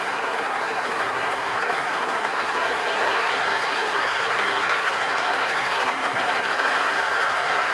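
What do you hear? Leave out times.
Small metal lathe switched on.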